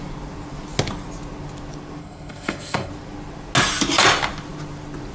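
Knife slicing tomato on a plastic cutting board: about five sharp knocks of the blade striking the board, spaced unevenly, with the loudest pair close together near the end.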